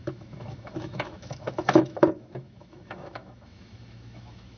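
Metal clinking and knocking as a gear puller and its bolts are fitted onto the hub at the bottom of a top-loading washing machine's drum. The clinks come thickest and loudest about two seconds in.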